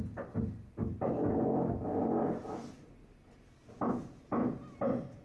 Sound effects > Other mechanisms, engines, machines
Heavy hammering and drilling works in apt. zone 2
Three neighboring apartments decided to remodel simultaneously, and far from being angry, I decided to record a few minutes of the torture and share it with all of you, sonic nerds of the world. Perhaps the annoyance that will accompany me for a month will be useful to someone who needs this for a project. The package includes three zones: the hammering zone, the drilling zone, and an intermediate zone where both fight equally to drive the other neighbors crazy. Enjoy the horror.
constructing, demolition, drilling, hammering, remodel, tools